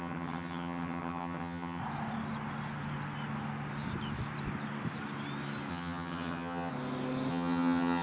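Electric RC plane's Joker 6350 brushless motor and 16x12 propeller droning in flight. The drone grows steadily louder over the last couple of seconds as the plane comes in low at full throttle, drawing about 85 A.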